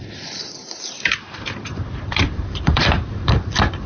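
A foil sticker being peeled off its paper backing by hand: a faint rustle, then a few sharp crinkles and clicks of the paper and foil.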